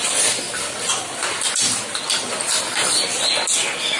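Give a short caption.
Two people eating rice and chicken curry by hand: irregular soft clicks and smacks of chewing and lips.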